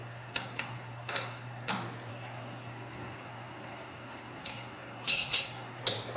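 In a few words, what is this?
metal parts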